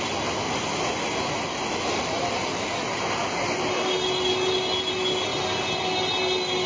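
Floodwater rushing in a fast, steady torrent, loud and continuous. A faint steady tone joins it about four seconds in.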